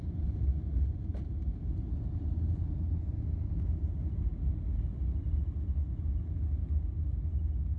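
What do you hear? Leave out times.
Cabin rumble of a Boeing 747-8 taxiing, heard from a seat over the wing: a steady low rumble of the GEnx engines and the rolling gear.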